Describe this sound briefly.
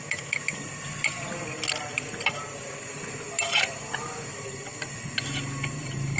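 A steel spoon clinking against a small glass bowl.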